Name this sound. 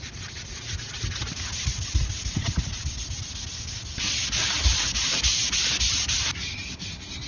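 rag wiping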